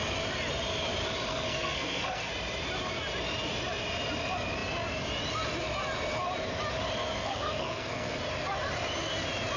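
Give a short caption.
Police motorcycles and patrol cars pulling away and riding past in a column, their engines running steadily.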